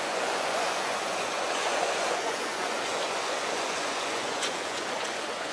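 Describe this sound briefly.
Steady rushing wash of surf and breaking waves, with no clear engine note.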